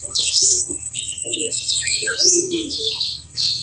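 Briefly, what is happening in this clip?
Several small birds chirping and twittering continuously outdoors, with softer low calls underneath and a steady high-pitched whine throughout.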